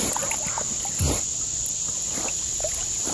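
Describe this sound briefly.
Water lapping and splashing around a Giant Schnauzer as it swims and paddles on a leash, with a steady high-pitched drone behind.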